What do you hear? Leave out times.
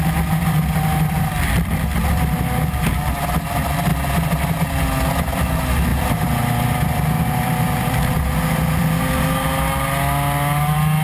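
Superkart's 250 cc two-stroke twin-cylinder PVP engine running hard at racing speed.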